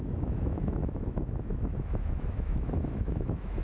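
Strong gusty wind buffeting the camera's built-in microphone in a steady low rumble, over small waves washing onto a pebble shore.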